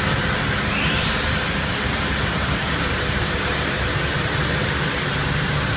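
Steady background hiss with a low hum, the room noise of a large workshop hall, rising slightly near the end. The caulking gun dispensing sealant makes no clear sound of its own.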